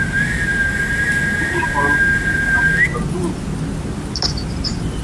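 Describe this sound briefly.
A high, pure whistling tone played as a healing sound. It starts as a quick run of short pulsing notes.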